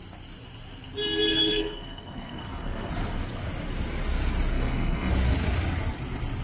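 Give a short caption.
A steady, high-pitched chorus of crickets trilling.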